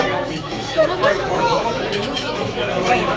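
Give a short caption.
Several people talking at once around a dining table, indistinct chatter, with a few faint clinks of tableware.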